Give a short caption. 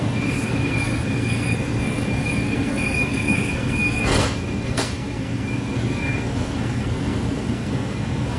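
Steady low drone inside a CTrain light-rail car standing at a station.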